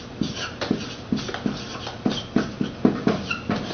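Dry-erase marker on a whiteboard as words are written: a faint, irregular string of short strokes and taps with a few brief squeaks.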